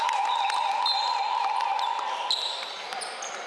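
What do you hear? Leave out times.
Indoor basketball game sounds echoing in a large hall: a basketball bouncing on a hardwood court, players' sneakers squeaking, and players and spectators calling out.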